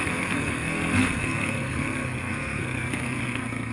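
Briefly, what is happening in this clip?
Racing ATV (quad) engine revving up and down as it is ridden, pitch rising and falling with the throttle.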